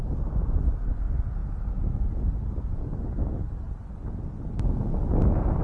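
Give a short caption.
Wind buffeting the microphone: a loud, low gusting noise that swells and eases throughout.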